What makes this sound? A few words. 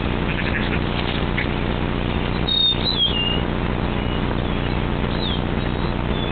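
bird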